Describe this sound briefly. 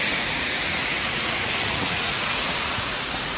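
Traffic on a wet, slushy road.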